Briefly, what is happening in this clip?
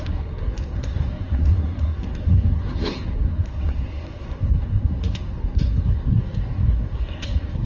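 A heavily modified British MOD survival knife chopping hard pine, an axe's job done with a knife.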